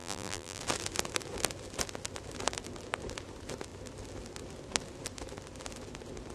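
Stylus riding the lead-in groove of a vinyl LP: irregular clicks and pops over faint surface hiss, the pops thinning out toward the end.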